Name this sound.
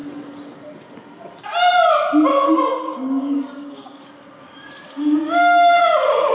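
gorilla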